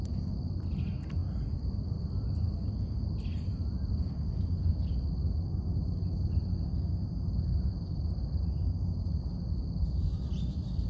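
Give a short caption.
Steady high-pitched drone of crickets or cicadas over a low rumble, with short bird chirps scattered throughout.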